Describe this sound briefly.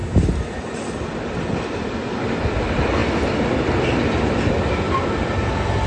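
A long engineering train of yellow track-maintenance vehicles passing close by at speed, with steady rumbling wheel-on-rail noise.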